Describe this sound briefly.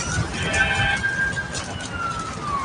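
A siren wailing in slow sweeps.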